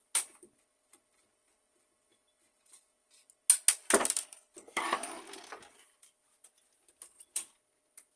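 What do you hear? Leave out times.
Small screws and metal parts of a disassembled HP LaserJet 1300 printer being handled: scattered clicks, clinks and scrapes.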